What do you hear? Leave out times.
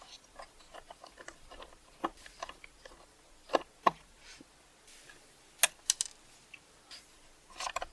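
Small screwdriver turning a rusty slotted screw in the side of an old steel meter case: irregular small metallic clicks and scrapes, with the case handled in the hand.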